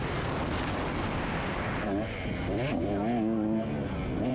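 Dirt bike engine being ridden, its note at first mixed into a rushing wind noise, then rising and falling repeatedly with the throttle from about two seconds in.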